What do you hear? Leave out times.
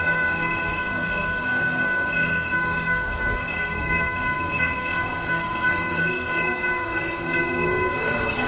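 Railroad crossing warning bell ringing steadily while the crossing signals are active for an approaching train.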